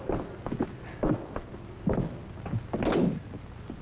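Footsteps on a wooden staircase and a door, a series of separate knocks and treads with one louder thud about three seconds in.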